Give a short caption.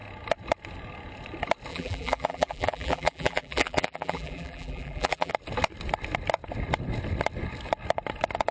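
Garmin VIRB action camera on its bicycle mount rattling and knocking continuously as the bike rolls over pavement, with a low rumble of road and wind noise.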